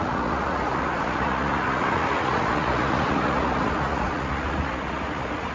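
Steady running noise of a suspended monorail car, heard from inside as it travels along the overhead beam: an even rumble and hiss with no distinct tones.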